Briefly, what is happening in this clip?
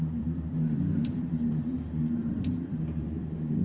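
Neurofunk drum and bass in a bass-heavy passage: a dense, choppy bass line fills the low register.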